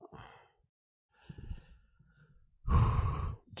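A man sighing: a faint breath in, then a louder, breathy exhale lasting under a second near the end.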